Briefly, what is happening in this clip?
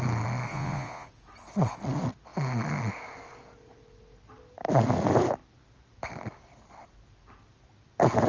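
Pug snoring: a run of rough, irregular breaths, several sliding down in pitch.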